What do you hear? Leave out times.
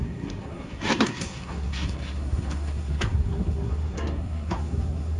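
Hydraulic crawler excavator's diesel engine running under load while its steel bucket scrapes and knocks against broken reinforced concrete and rubble.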